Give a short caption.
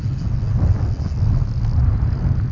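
Wind buffeting an outdoor camera microphone: a loud, uneven low rumble.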